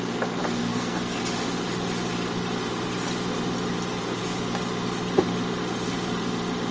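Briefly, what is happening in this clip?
Sailboat's engine running steadily under the helmsman's control while docking.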